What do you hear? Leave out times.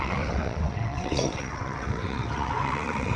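Natural-gas shuttle bus engine idling at the curb, a steady low rumble.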